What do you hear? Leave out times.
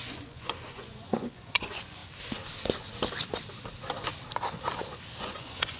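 Paste sizzling in hot oil in a steel wok.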